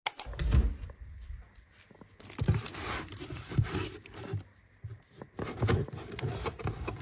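Hands rummaging in a cardboard fruit tray of pears and kiwis, with cardboard and packaging scraping and rustling and a few sharp knocks and clicks at irregular moments.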